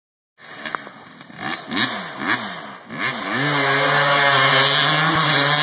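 Dirt bike engine revving up and down several times in quick blips, then holding a longer, louder pull with the pitch slowly rising as the bike accelerates.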